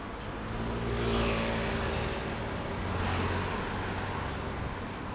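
A motor scooter overtakes close alongside, its engine swelling loudest about a second in and fading as it pulls ahead, with a second vehicle passing near three seconds in, over steady road and wind noise from the moving vehicle.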